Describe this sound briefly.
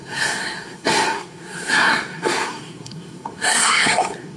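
Young children blowing hard at birthday candles again and again.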